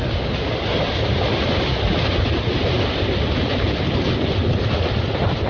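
Steady rumble of a moving vehicle heard from on board, with wind hissing across the microphone.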